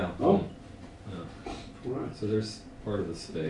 neoscenes: Rod, Magnús, and I